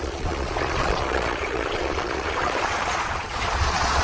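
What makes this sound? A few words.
water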